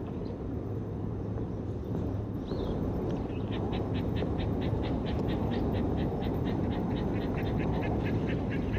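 A small animal calling: a rapid, even series of short, high-pitched calls, about four to five a second, starting about three seconds in and going on steadily, over a low steady background noise.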